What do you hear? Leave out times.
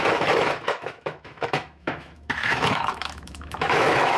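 Ice cubes cracked loose from a plastic ice tray and clattering into a plastic tumbler, a dense rattle with two long loud spells.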